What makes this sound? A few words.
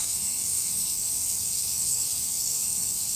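cicadas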